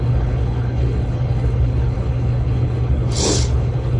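Steady low electrical hum from the bench setup, with one short sniff of breath about three seconds in.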